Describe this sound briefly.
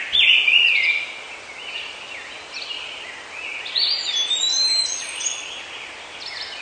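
A chorus of many birds chirping and whistling, with short calls sweeping up and down in pitch over a steady background hiss.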